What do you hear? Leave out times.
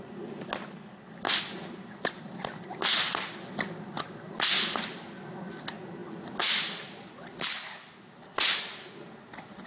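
A pair of bullwhips, one in each hand, cracking again and again.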